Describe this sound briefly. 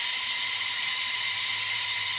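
Water hissing steadily from a hand-held hose spray nozzle as the jet strikes a small model turbine's propellers and housing.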